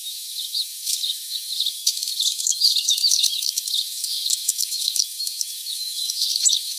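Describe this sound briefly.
Hawfinch cracking sunflower seeds in its heavy bill on a seed-strewn feeder tray.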